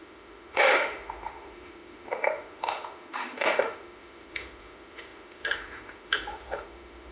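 Handling noise of a hard-plastic radio-control transmitter and its USB cable: one sharp knock about half a second in, then a string of lighter clicks, taps and rustles as it is picked up and its controls are pressed.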